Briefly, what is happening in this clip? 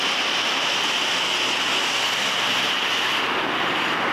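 Steady rushing background noise with no distinct events.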